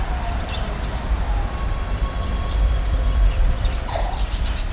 refrath, siegenstrasse, vogelbauer
morgens an grossvogelgehege nahe bahnstation, ein pkw startet und fährt vorbei, eine bahn fährt ein
soundmap nrw - social ambiences - sound in public spaces - in & outdoor nearfield recordings